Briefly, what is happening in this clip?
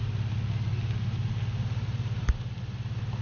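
A vehicle running with a steady low rumble that holds an even level throughout, with a few faint ticks.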